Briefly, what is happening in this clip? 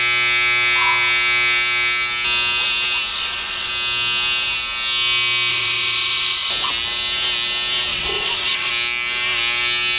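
Electric hair clippers running steadily with a constant motor buzz as they cut the hair at the nape of the neck over a comb, tapering the neckline.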